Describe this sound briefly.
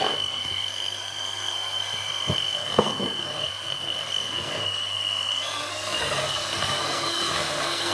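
Electric hand mixer running steadily, its beaters whirring through thick cake batter in a plastic bowl.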